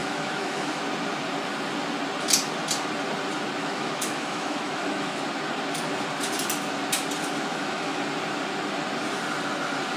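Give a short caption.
Steady mechanical hum in a small room, with a few light clicks and taps scattered through it from floor-tiling work with a tape measure.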